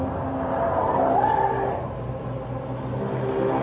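Tesla Cybertruck being driven hard through a corner, its tyres squealing over road noise, loudest around the middle.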